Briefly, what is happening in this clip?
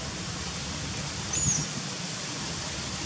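Steady outdoor background hiss.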